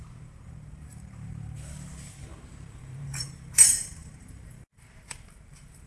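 Stainless steel dishes clinking: one loud, sharp metallic clink about four seconds in, then a lighter click about a second later, over a steady low hum.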